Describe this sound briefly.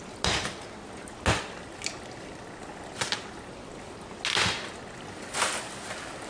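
An axe chopping into wood.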